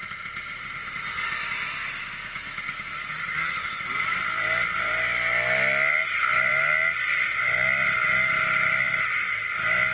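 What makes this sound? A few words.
snowmobile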